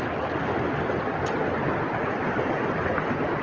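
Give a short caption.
Shallow rocky mountain river running over stones, a steady rushing of water.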